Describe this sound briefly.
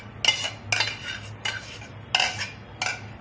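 Metal spoons clinking and scraping against the bowl's rim and the small plastic kulfi moulds as ice-cream mixture is spooned in. A few scattered clinks come first.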